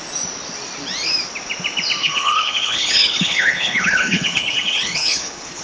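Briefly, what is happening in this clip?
Songbirds singing.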